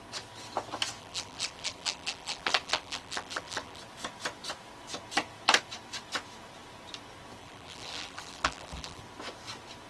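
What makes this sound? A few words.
ink pad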